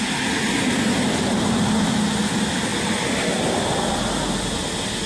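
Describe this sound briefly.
Steady outdoor background hiss.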